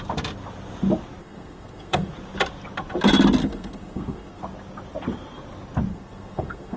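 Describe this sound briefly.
Small waves slapping against a boat's hull in irregular short knocks.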